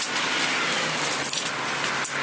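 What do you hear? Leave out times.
Steady road traffic noise from cars going round a busy roundabout, with a few short clicks and rustles from gear being handled close by.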